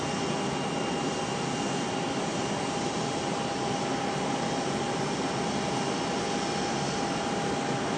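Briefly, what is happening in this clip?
Bombardier Global 5000 business jet's two rear-mounted Rolls-Royce BR710 turbofans running at taxi power.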